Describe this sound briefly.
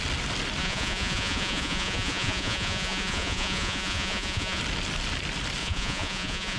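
Heavy thunderstorm rain drumming steadily on a moving car, over a low road and engine rumble.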